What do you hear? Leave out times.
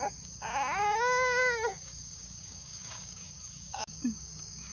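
A baby crying.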